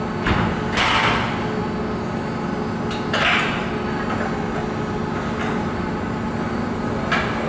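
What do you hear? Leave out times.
Sheet-steel flue ducting and furnace casing being knocked and clanged as the duct is fitted into place: four separate metallic bangs.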